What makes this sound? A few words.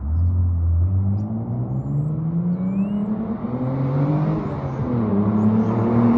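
car exhaust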